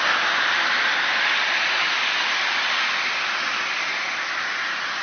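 Plastic film squeezer granulator line running, a steady, loud rushing noise as squeezed PE/PP film is discharged through the stainless-steel cone into a bulk bag.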